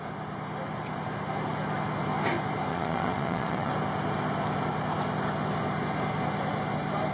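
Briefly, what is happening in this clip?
Fire engine's diesel engine running steadily, a constant low drone.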